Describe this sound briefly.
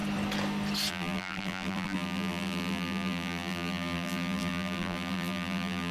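A person eating a chicken fajita.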